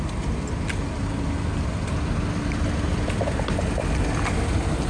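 Street traffic hum: a steady low rumble of idling and passing vehicles, with a faint steady drone through the middle and a few scattered light clicks.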